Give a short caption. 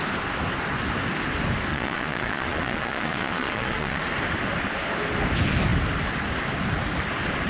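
Steady outdoor hiss with wind rumbling unevenly on the microphone.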